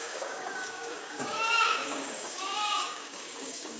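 Two short, high-pitched vocal cries about a second apart, each rising and then falling in pitch.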